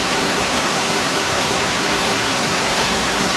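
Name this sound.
weir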